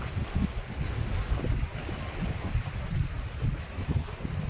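Wind buffeting the microphone: a steady rush with irregular low rumbles.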